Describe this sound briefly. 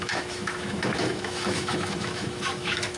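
Scattered clicks, taps and rustling of hands working inside a desktop computer case, pulling the CPU fan cable off its motherboard connector, over a faint steady hum.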